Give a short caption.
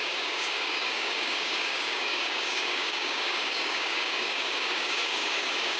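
JR Freight EF210 electric locomotive approaching slowly at the head of a freight train. It makes a steady rushing running noise that grows slightly louder.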